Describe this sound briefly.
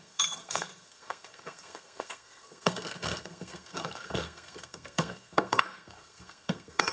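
Irregular metallic clinks, knocks and scraping as steel parts of an old lathe are handled and taken apart, including its three-jaw chuck and jaws; some strikes ring briefly.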